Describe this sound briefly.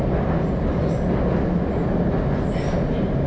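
Moscow Metro 81-775/776/777 (Moskva-2020) train running through a tunnel, heard from inside the car: a steady low rumble of wheels on rails, with faint ticks and rattles now and then.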